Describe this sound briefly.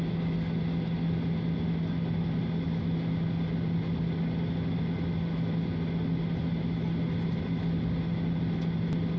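Cabin noise of a Boeing 737-800 taxiing, heard from a window seat over the wing. Its CFM56-7B turbofans run steadily at low taxi power under a constant low hum.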